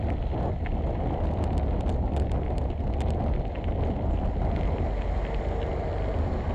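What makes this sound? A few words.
bicycle riding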